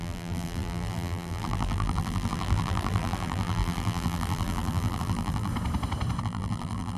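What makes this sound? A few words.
machine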